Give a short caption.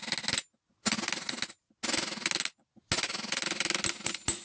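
Workshop hand work on a wooden tool handle: a few short scraping bursts.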